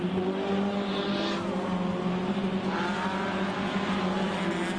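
Engines of several small hatchback stock cars racing on a dirt oval, revving hard with their pitches rising and falling as the cars accelerate and pass.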